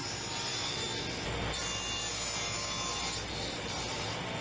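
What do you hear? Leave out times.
Delta table saw running and crosscutting 3/4-inch birch plywood on a crosscut sled: a steady blade whine with the rasp of the cut.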